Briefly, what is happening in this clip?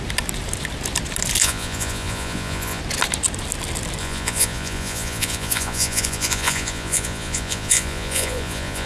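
Scattered small clicks and taps of hard plastic as the A-Bike folding bicycle's black plastic chain-case cover is handled and pressed into place.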